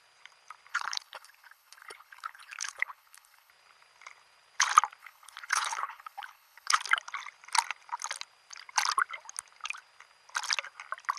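Choppy sea water sloshing and splashing at the surface, heard in irregular bursts about once a second with short quiet gaps between.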